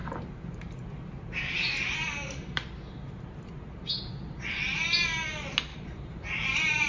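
A cat meowing three times, each meow about a second long and rising then falling in pitch, while food is stirred for it; a few light clicks of a plastic spoon against a ceramic bowl come between the meows.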